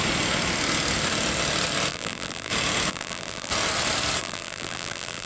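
Steady outdoor background noise, a low rumble under an even hiss, with no distinct events.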